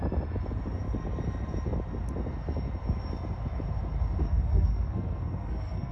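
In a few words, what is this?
locomotive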